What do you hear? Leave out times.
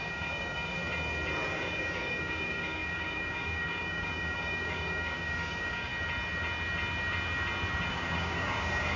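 A train approaching, its low rumble growing steadily louder.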